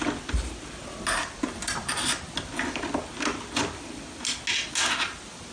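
Small clicks and light scrapes from a Torx T10 screwdriver and tweezers working a display-retaining screw out of an iMac's metal frame, with two sharper clicks near the end.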